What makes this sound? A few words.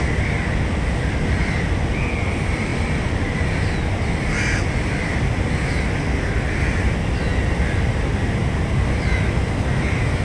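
bird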